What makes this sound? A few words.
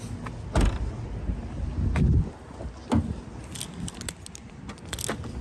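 car door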